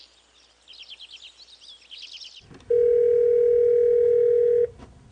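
Birds chirping in quick bursts. Then, about three seconds in, a steady telephone ringback tone sounds for about two seconds and stops: a call ringing at the other end of the line before it is answered.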